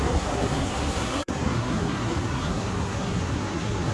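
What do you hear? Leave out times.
Ocean surf washing over a rock shelf, a steady rushing noise, with wind buffeting the phone's microphone and adding a low rumble.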